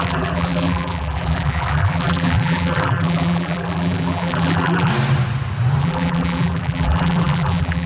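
Monster truck engine revving hard in repeated surges, five or so about every two seconds, over a steady low running note.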